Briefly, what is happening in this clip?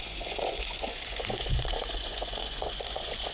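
Underwater sound through a camera housing.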